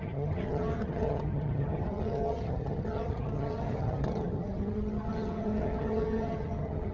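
Subaru Impreza rally car's turbocharged flat-four engine revving while the car drives off the stage through a muddy stubble field. The revs climb twice in short rises, then hold at a steady high pitch from about four and a half seconds in.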